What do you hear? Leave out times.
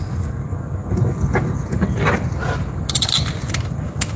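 Scattered small clicks, taps and rattles of hands handling ignition coils and a spark plug tool on a car engine.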